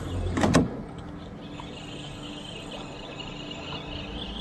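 Spinning reel being wound in, retrieving a cast lure: a low steady whirr. There is a brief sharp noise just under a second in.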